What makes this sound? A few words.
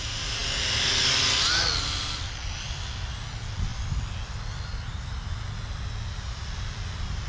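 drone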